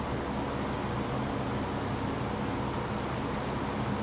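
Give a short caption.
Large drum fan running, a steady whoosh of moving air with a faint steady motor hum.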